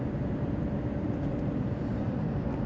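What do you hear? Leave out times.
Trains rumbling and humming in a large, echoing glass-roofed station shed, a steady noise throughout.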